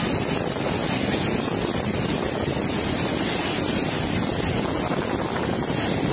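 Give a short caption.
Flash-flood surge of muddy, foaming water rushing across a dry riverbed, a steady wash of noise mixed with wind on the microphone.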